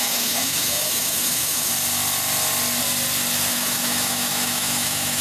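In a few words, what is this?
milling machine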